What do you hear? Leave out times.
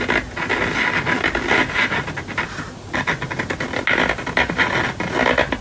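Paint pen tip scratching over the painted surface of a globe as letters are written: faint, irregular short strokes.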